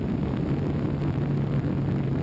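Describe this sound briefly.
Light aircraft's engine running steadily with heavy wind noise on the microphone, its low engine note shifting a few times.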